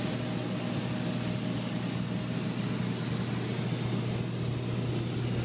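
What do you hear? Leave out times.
Cabin drone of a Beechcraft Bonanza P35 in cruise flight: the six-cylinder engine and propeller running steadily with airflow noise over the airframe. It is a constant low hum and rush with no change in pitch.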